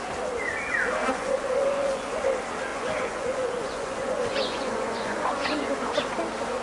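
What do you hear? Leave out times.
Insect buzzing, its pitch wavering up and down, with a few faint high chirps in the background.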